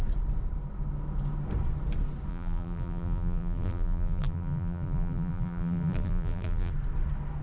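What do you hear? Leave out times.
Car driving on a wet road, heard from inside the cabin: a steady low rumble of engine and tyre noise, with scattered faint ticks.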